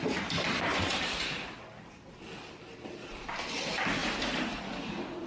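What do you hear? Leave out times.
A Bernedoodle puppy's claws scrabbling and skidding on a hard plank floor in several spurts as it chases a toy on a cord that is dragged across the floor.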